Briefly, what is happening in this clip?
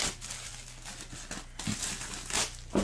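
Plastic wrapping crinkling and rustling while a cardboard box is handled and opened, in irregular bursts.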